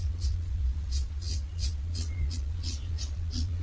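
Merkur Futur double-edge safety razor cutting beard hairs: faint, short rasping scrapes, about three or four strokes a second.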